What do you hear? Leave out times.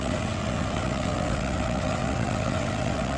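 John Deere 5310 tractor's three-cylinder diesel engine running steadily while it pulls a five-tine cultivator through soil.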